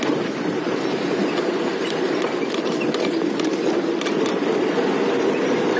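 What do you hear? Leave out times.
Safari game-drive vehicle driving along a bumpy dirt road: steady engine and road rumble with frequent rattles and knocks.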